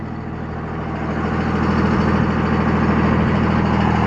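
5.9-litre 24-valve Cummins straight-six turbo diesel idling steadily, growing louder over the first couple of seconds and then holding level.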